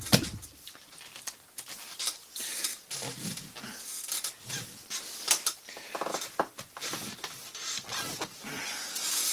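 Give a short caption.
Lacrosse head's mesh pocket being pounded.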